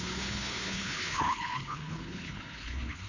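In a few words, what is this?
car engine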